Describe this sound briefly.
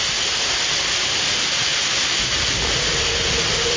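Heavy rain pouring down onto a lake's surface.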